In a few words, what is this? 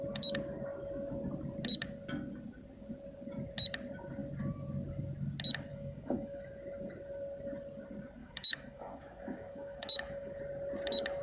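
autopilot keypad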